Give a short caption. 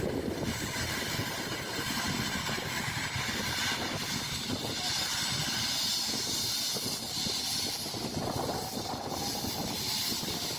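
Eurocopter EC135 air ambulance helicopter running on the ground with its rotor turning, a steady high turbine whine over the rotor and engine noise.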